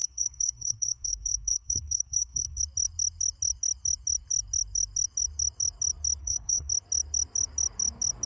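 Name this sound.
cricket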